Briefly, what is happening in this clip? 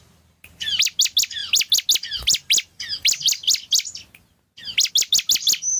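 Bar-winged prinia (ciblek) singing.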